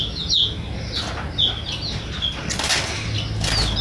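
Java sparrow in a wire cage giving short, high chirps about every half second, with two brief flutters of wings near the end as it hops off its perch.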